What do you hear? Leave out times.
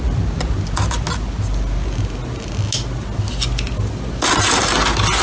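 Handling noise from a thin coated-wire LED fairy light string and its plastic battery box.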